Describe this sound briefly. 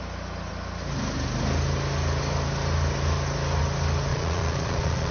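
Truck-mounted hot-water pressure washer (180 °F water at 2600 PSI) running: a steady machine hum under a loud hiss of high-pressure spray jetting inside the enclosed trash-can washer.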